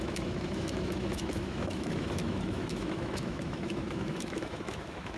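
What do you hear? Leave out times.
Wheeled suitcase rolling over paving slabs.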